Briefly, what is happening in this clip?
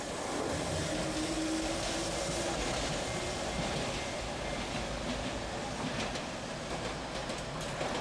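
Keihan 600-series two-car electric train pulling away from the platform.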